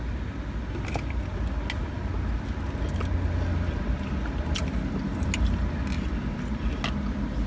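A person chewing and biting fried chicken close to the microphone, with several sharp wet mouth clicks and smacks, over a low steady rumble inside a car.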